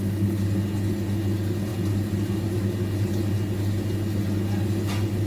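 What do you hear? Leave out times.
Old electric washing machine running, its motor giving a steady low hum that does not change.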